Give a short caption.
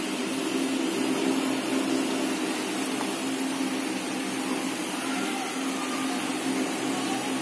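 A steady electric motor hum with a constant low drone that does not change.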